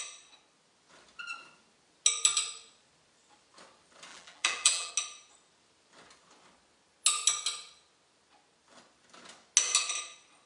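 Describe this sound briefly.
A 3D-printed flying pendulum clock running.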